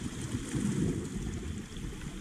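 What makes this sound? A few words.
ocean waves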